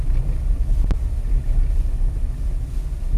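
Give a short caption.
Steady low rumble of a car's engine and tyres on a snowy road, heard from inside the cabin, with wind noise.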